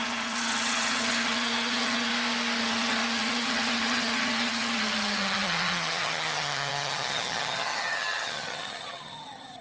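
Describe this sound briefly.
Skywalker AX2814 brushless outrunner motor driving a 6x9 plastic propeller, running at a steady high whine at about three-quarter throttle.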